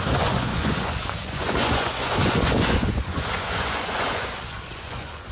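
Wind buffeting the microphone over the hiss and scrape of skis sliding on packed snow during a downhill run. It swells and is loudest about two and a half seconds in, then eases off.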